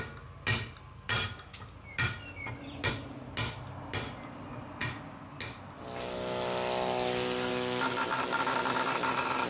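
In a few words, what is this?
stone chisel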